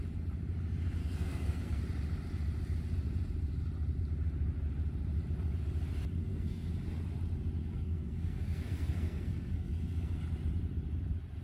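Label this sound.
wind and surf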